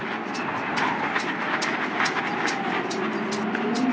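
Footsteps of a column of people walking through snow: repeated crunching steps a few times a second over a steady hiss.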